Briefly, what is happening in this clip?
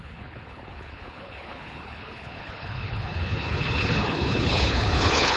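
Twin jet engines of a Lufthansa Regional Embraer E-Jet at takeoff power during the takeoff roll and lift-off. The steady engine noise grows slowly.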